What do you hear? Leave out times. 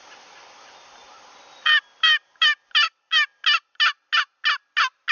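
Wild turkey calling.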